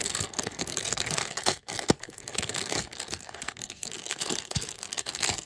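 Thin clear plastic bag crinkling and crackling as it is pulled open by hand, with a short break about one and a half seconds in.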